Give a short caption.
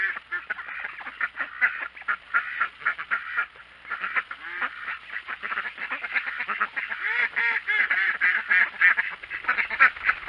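A flock of domestic ducks quacking and chattering.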